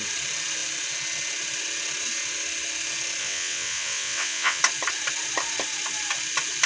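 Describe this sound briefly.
A wooden spatula stirring coconut cream into a stew in a speckled granite-coated pan.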